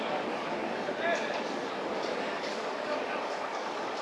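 Distant, indistinct voices of football players calling across the pitch over a steady outdoor noise, clearest about a second in.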